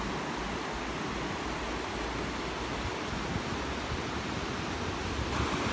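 Fast-flowing river rushing over rocks in rapids and small falls: a steady hiss of white water, stepping up slightly louder and brighter about five and a half seconds in.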